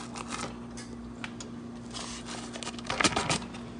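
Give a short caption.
Paper patty separators crinkling and tearing as they are peeled off raw hamburger patties.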